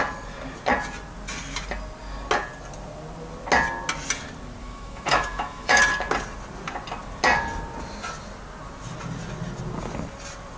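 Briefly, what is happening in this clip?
Sheet-metal repair panel being worked through an English wheel: irregular sharp clinks with a short metallic ring, about ten in all, as the panel is shifted between the wheels.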